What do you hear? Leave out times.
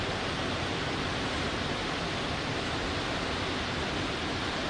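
A loud, steady, even hiss of noise with no pitch or rhythm, unchanging throughout.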